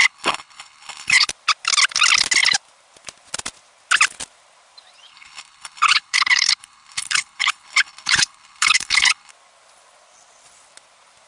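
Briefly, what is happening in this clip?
Short scratchy crinkles and rubs of a vinyl decal and its paper backing being peeled and pressed onto a bicycle handlebar, in separate bursts with quiet gaps between.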